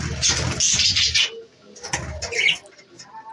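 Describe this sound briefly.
Flock of budgerigars chirping and warbling.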